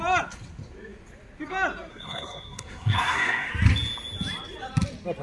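A football being kicked and bouncing on artificial turf: several dull thumps in the second half, with people's voices calling out before them.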